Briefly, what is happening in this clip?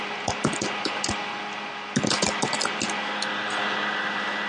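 Typing on a computer keyboard.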